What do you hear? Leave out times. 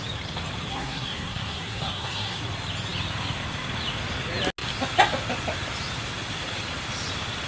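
Chickens.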